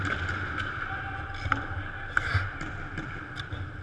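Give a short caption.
Indoor ice hockey arena during play: a steady hum of the rink's machinery under scattered sharp clacks of sticks and puck.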